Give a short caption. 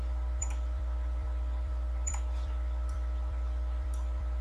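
Computer mouse clicking.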